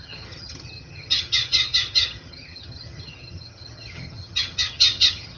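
Small birds chirping from a bird-feeder video playing on a television: two quick runs of four or five high chirps each, about one and a half seconds in and again near the end.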